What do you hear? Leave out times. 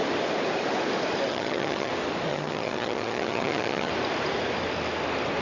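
Ocean surf washing on the beach.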